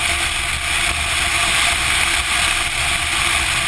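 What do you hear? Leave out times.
Porsche 944 Turbo driving on a race track at a steady pace, heard from a camera mounted low on the outside of the car by the front wheel: a loud, even rush of wind and road noise over the running engine, with no clear revving.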